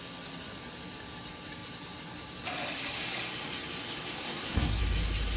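Coffee roaster running with a steady hum; about two and a half seconds in, the freshly roasted beans are discharged from the drum at the end of the roast and pour into the cooling tray with a sudden rushing rattle. Near the end a deep rumble joins in.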